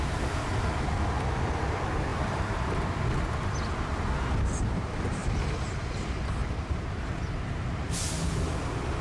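Open-top double-decker tour bus driving along a road, heard from its upper deck: a steady engine and road rumble. A short hiss comes about seven and a half seconds in.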